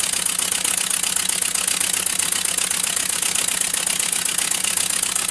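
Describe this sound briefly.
Scratch-built two-cylinder, double-acting oscillating (wobbler) model engine running fast on compressed air at about 20 pounds, with a steady, rapid, even beat.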